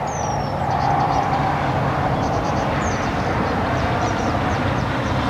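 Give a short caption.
Outdoor background.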